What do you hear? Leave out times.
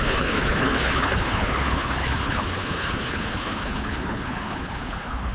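A car passing on the road.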